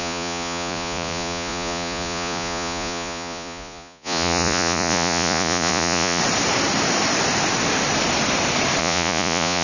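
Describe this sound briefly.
A flooded mountain river rushing in a muddy torrent down a village street, a steady sound of fast-flowing water.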